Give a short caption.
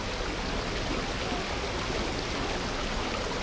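Steady rush of running water, even and unbroken, with a few faint short chirps above it.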